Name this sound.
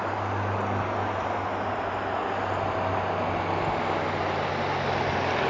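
vehicle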